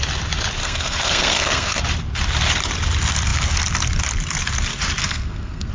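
Dry leaf litter crackling and rustling as a hand pushes through it and picks a morel mushroom. The crackling is busiest about one and a half seconds in and dies away just before the end.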